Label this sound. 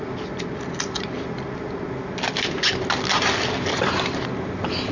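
laptop keyboard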